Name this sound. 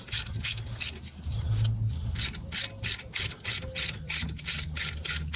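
ratchet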